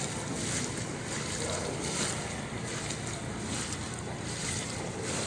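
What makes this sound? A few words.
wading water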